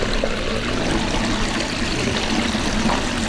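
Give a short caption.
Small pondless waterfall running: water spilling over a rock spillway and trickling down a short rocky stream in a steady splashing trickle.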